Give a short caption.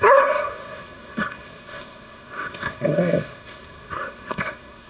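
Young Belgian Malinois on a leash barking at a rag being teased in front of it in bite-work training.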